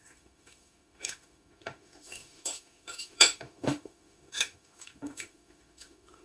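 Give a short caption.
Mukbang eating sounds: a metal fork clinking and scraping on ceramic plates and bowls many times.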